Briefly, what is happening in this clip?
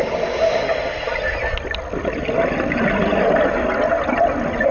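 A scuba diver breathing through a regulator, recorded underwater.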